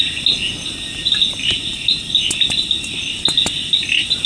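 Night insect chorus, crickets chirping steadily in a high, pulsing trill, with a few sharp clicks about two and a half and three and a half seconds in.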